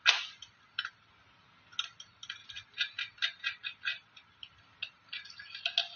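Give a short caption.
A 10 mm open-end wrench clicking and tapping against a nut on an electric scooter's front drum-brake arm as it is worked loose. The clicks come in quick irregular runs, with short pauses.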